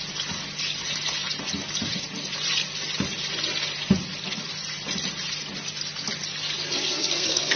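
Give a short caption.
Kitchen tap running cold water over boiled noodles in a plastic colander in a stainless steel sink, a steady splashing hiss as a hand tosses the noodles. A few short knocks come through.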